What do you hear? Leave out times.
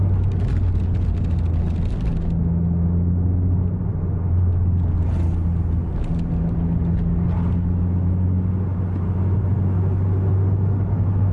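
Bus diesel engine running steadily at cruising speed, heard from inside the cabin, with road and tyre noise.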